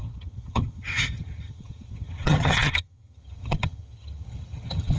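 A minivan door is opened with a loud noisy sound about halfway through. A sharp knock follows as the dog jumps out over the door sill onto the pavement.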